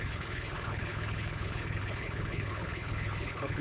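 A tractor's diesel engine idling steadily, with an even low throb that does not change.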